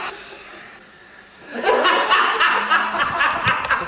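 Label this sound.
laughter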